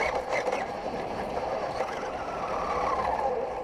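Electric radio-controlled monster truck driving on pavement, heard from a camera mounted on it: a steady motor whine over tyre and wind noise, easing off near the end.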